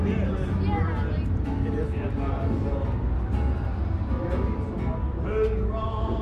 neoscenes: back on Whiskey Row